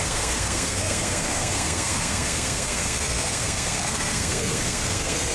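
Steady hissing background noise with faint voices of people talking in the background.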